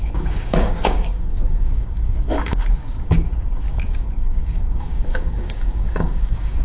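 A blue logic-board heating platform is handled and set down on a microscope base, giving a handful of light knocks and clicks. A steady low hum runs underneath.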